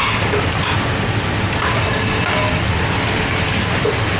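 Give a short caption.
Steady low rumble of a commercial kitchen's lit gas range, with a few short metal clinks and scrapes of steel ladles against aluminium pans.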